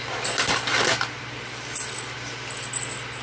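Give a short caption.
Scattered light clicks and taps, about nine at irregular intervals, from play with a cat and a feather wand toy, over a faint steady hum.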